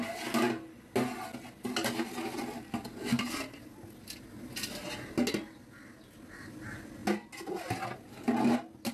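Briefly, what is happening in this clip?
A perforated steel skimmer clinking and scraping against the side and bottom of a metal pot in irregular knocks, as gond (edible gum) is stirred and scooped out of hot ghee.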